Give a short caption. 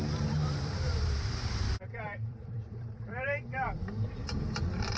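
Towboat engine throttling up to pull a rider out of the water.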